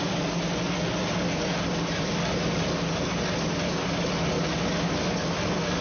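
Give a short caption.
A 434 cubic-inch small-block Chevrolet V8 built for 514 hp, running on an engine dyno at a steady speed with no revving.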